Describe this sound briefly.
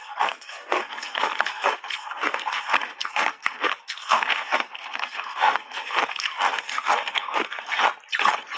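A person crunching and chewing a mouthful of thin ice chips coated in matcha powder and milk: a dense run of crisp crunches.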